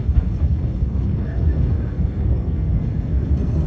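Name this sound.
explosion aftermath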